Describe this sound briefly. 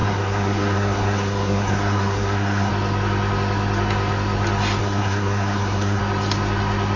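Hoover Zodiac 12 front-loader's drain pump running with a steady hum while the machine drains after the wash.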